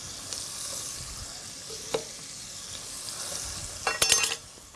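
Diced vegetables sweating in a stockpot, a faint steady sizzle, with a single sharp knock about two seconds in and a short clatter with a ringing edge about four seconds in.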